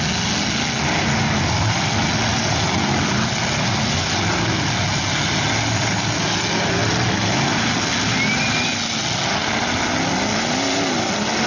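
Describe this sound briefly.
Several demolition derby car engines revving up and down at once, loud and continuous, their pitches rising and falling over and over as the cars push and ram each other.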